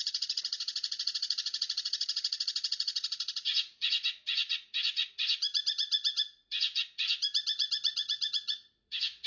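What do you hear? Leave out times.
Caged long-tailed shrike (cendet) singing loudly: a fast, scratchy chatter of rapid repeated notes.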